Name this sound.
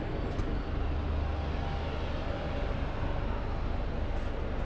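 street traffic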